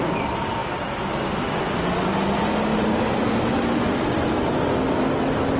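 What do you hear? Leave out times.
Traffic noise of cars driving slowly past.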